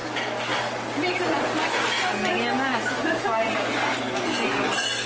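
Metal spoon stirring, scraping and clinking in a metal bowl of gin frozen fluffy with liquid nitrogen, with a brief ringing clink about four and a half seconds in.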